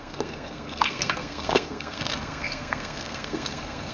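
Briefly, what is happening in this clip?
Olive oil and lemon juice sauce sizzling in a stainless steel frying pan as hot, wet linguine goes in, with a steady hiss and scattered sharp crackles and pops.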